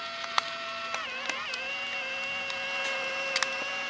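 Fujifilm Instax Mini 9 eject motor whirring as it drives the black film cover out of the top slot, the first ejection after a new film pack is loaded. A steady whine that drops slightly in pitch and wavers about a second in, then holds steady, with a few faint clicks.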